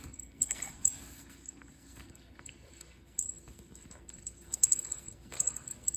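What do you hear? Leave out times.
Puppies chewing and mouthing at play on a tile floor, with scattered sharp clicks and taps.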